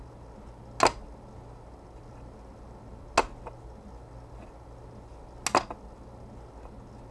Sound effects > Objects / House appliances
OBJFash-Blue Snowball Microphone, MCU Sunglasses, Pick Up, Set Down Nicholas Judy TDC
Sunglasses being picked up and set down.